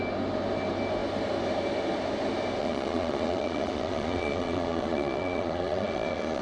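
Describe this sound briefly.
Engine of a 110-ton Boat Lift travel lift running steadily as the lift drives and steers, with its travel alarm beeping at a regular pace throughout.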